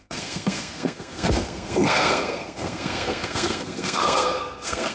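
Close handling and rustling noise with a few sharp knocks in the first second and a half, and footsteps on a snow-covered floor.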